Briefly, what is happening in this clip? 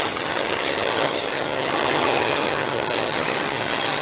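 Intermodal freight train's container and trailer cars rolling past close by, their wheels clattering over the rail joints in a steady rumble that swells and eases. Faint high squeals from the wheel flanges run through it.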